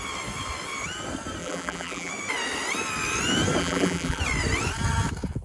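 Power ice auger boring a hole through thick lake ice. Its motor whine wavers and dips in pitch as the blades bite, then stops about five seconds in.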